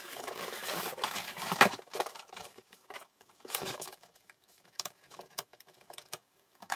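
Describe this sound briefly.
Cardboard shipping box being opened: packing tape torn, flaps pulled back, and plastic wrapping crinkling and rustling as the contents are pulled out.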